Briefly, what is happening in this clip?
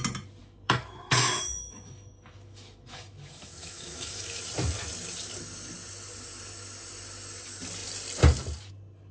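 A metal spoon taps and clinks against a ceramic mixing bowl many times as flour is scooped and stirred.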